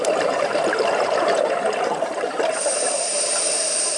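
Scuba diver breathing through a regulator underwater: a loud crackling rush of exhaled bubbles, joined near the end by a high steady hiss from the regulator.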